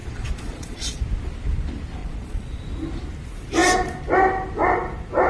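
Four-month-old Rhodesian Ridgeback puppy barking five times in quick succession, about two a second, in the second half, while it resists the leash. A short scuffling noise comes at the very start.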